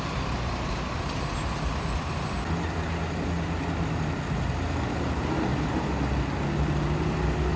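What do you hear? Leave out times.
Heavy diesel semi-truck engines running amid road traffic.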